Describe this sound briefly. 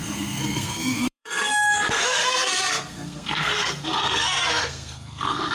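Pig squealing and grunting in loud, irregular bursts in its pen at feeding time.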